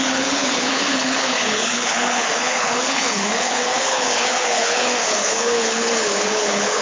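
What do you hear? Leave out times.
Single-turbo diesel engine of a Pro Stock pulling tractor running flat out under heavy load as it drags the weight sled.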